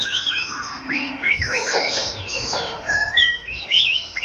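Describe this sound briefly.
A mixed group of caged songbirds chirping and singing at once: a dense, unbroken chorus of overlapping high chirps and whistled phrases.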